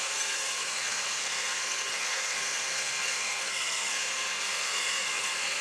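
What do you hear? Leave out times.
Turbofan engines of an Airbus A320-family airliner running at idle as it taxis past close by.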